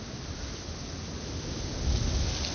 Field ambience 02
Open plough field, wind and noise of dry grass.